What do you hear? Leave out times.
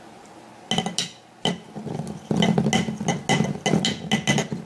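Glass clinking and rattling against a hard surface. It starts with a couple of single clacks.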